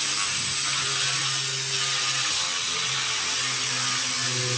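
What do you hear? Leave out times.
Handheld 300 W pulsed laser cleaner working on rusty metal: a steady, high-pitched crackle as the beam ablates the rust.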